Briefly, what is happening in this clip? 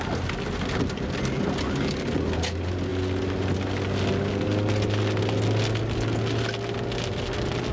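Rain drumming on a car's roof and windscreen, heard from inside the moving car.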